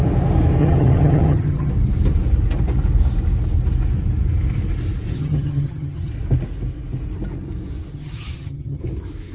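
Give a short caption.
Car road noise heard from inside the vehicle while driving: a steady rumble of tyres and engine.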